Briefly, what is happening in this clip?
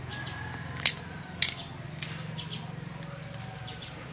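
Wood fire burning in a clay stove, crackling with a few sharp pops, over a steady low hum.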